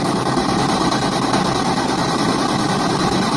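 Spirit box radio sweeping through stations, playing a steady, loud hiss of radio static through a portable JBL speaker.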